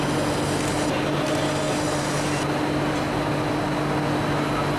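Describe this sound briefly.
A steady mechanical hum under a constant whirring noise, like a motor or fan-driven machine running, unchanging throughout.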